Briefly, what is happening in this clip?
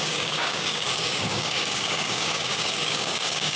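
Food frying in a skillet: a steady sizzling hiss.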